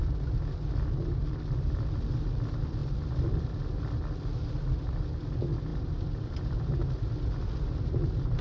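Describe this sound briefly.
Rain hitting a moving car's windshield and body, heard from inside the cabin over a steady low rumble of road noise.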